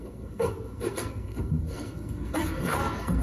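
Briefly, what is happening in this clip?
Hands rubbing and pressing on the top panel of a wooden cat litter box enclosure.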